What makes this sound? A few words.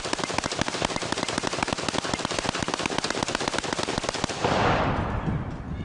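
rifle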